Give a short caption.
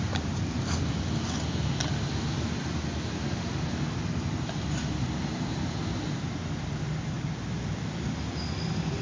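Steady low background rumble.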